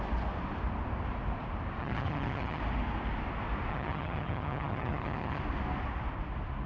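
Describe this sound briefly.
City road traffic on a wet street.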